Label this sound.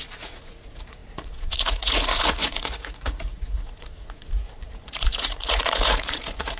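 card pack wrapper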